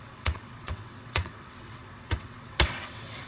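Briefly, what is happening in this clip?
Computer keyboard keys pressed one at a time as numbers are typed into spreadsheet cells.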